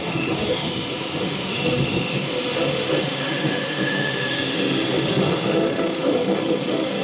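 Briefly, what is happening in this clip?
Airbus A320 air-conditioning pack running on APU bleed air, heard close up in the pack bay: a loud, steady rush of air with thin high whines over it. The ducts are pressurised for a leak check of the newly replaced bypass valve.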